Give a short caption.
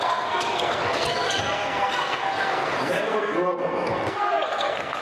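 Live sound of a basketball game in a gym: the ball bouncing on the court, sneakers squeaking, and crowd voices and shouts echoing around the hall.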